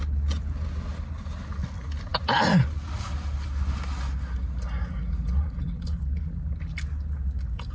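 A person chewing sauced fried chicken wings, with small wet clicks of the mouth, and one loud, short cough about two and a half seconds in, over a steady low hum.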